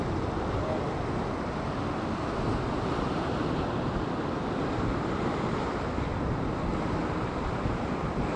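Ocean surf breaking and washing over a sandstone rock ledge, a steady rushing wash, with wind buffeting the microphone.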